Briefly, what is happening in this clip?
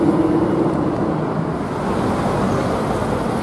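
Seven-section Flexity low-floor tram approaching and passing close by on city street track.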